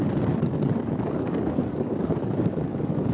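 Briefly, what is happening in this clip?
Steady wind rush buffeting the microphone while moving along a road, with vehicle road noise underneath.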